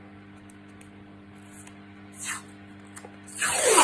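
Black craft tape pulled off its roll near the end, a short rasping tear lasting about half a second. Before it, mostly quiet with a faint brief rustle.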